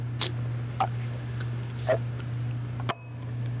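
A man taking a drink: a few short gulps, about a second apart, over a steady low hum.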